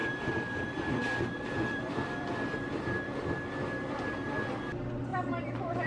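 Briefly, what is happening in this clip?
Plush-toy stuffing machine running as a stuffed dog is filled.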